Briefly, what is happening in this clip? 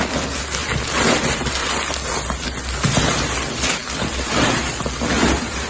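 Plastic packaging crinkling and rustling under the hands: a thin black plastic shipping bag and the clear vacuum-sealed wrap of a pillow, with a dense run of sharp crackles.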